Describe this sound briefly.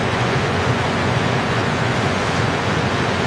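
Montreal Metro train running alongside the platform on its rubber tyres: a steady, loud noise with a low hum running through it.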